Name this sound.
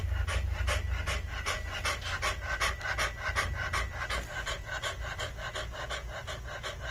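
dog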